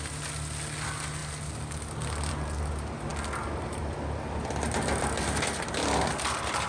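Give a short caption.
Gyro-Trac 500HF forestry mulcher running at a steady engine speed, its toothed drum grinding through brush and saplings with a crunching, splintering noise.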